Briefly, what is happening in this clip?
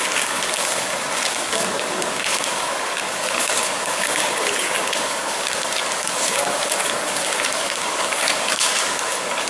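Thin paper being folded and creased by hand on a tabletop.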